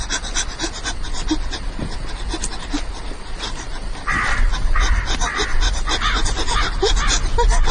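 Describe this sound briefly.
Heavy panting breaths over a fast, rhythmic high patter.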